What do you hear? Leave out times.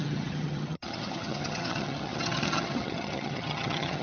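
Farm tractors towing disc harrows and motorcycles running as they drive past.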